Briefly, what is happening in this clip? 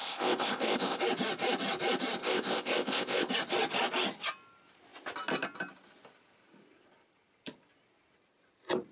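Benchtop spindle sander running with a steady hum while a small black Tusq nut blank is sanded against its drum.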